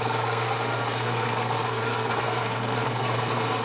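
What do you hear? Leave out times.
Metal lathe running steadily at a reduced spindle speed, its motor and drive giving a constant hum as it turns a nylon bar in the chuck.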